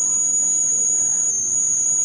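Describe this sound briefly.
A loud, steady high-pitched tone holding one pitch throughout, over faint background noise.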